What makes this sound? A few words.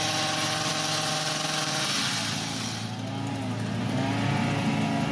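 hedge trimmer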